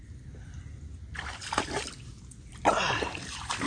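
Shallow water splashing as a person wades through a tidal creek: a brief splash about a second in, then heavier, louder splashing near the end.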